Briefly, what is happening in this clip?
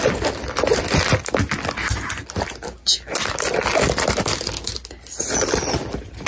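Hands handling a faux-leather handbag.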